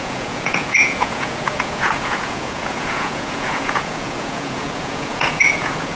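Folded paper units rustling as they are pressed together into an origami kusudama ball, over a steady hiss. Two pairs of sharp clicks with a brief metallic ring, about half a second in and near the end.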